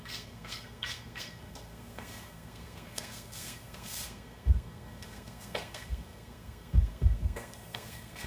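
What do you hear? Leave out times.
Handling noises around a pool table.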